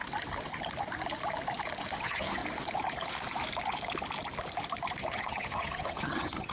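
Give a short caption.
Water trickling steadily from a spout into a concrete trough.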